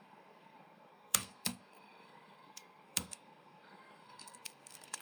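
Boiled duck egg being tapped to crack its shell: three sharp taps, two close together about one and a half seconds in and a third about three seconds in, followed by faint crackles of shell as it is peeled.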